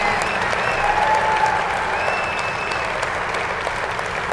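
Large audience applauding, the clapping slowly tapering off.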